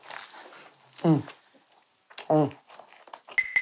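A woman's appreciative "mmm" hums while eating pizza, two of them about a second apart, each falling in pitch. A brief high beep sounds near the end.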